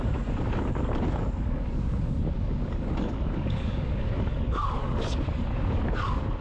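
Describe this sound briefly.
Steady wind rush buffeting the microphone of a camera on a mountain bike riding fast down a dirt singletrack, with the rumble and rattle of the tyres and bike over the ground.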